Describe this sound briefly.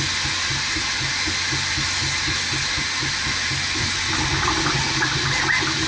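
Bambu Lab A1 mini 3D printer printing: a steady fan hiss and low hum, with the stepper motors whining in shifting tones as the print head moves.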